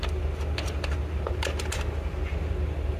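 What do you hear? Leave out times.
Light clicks and taps of small makeup containers being handled, a nail polish bottle and its brush cap among them.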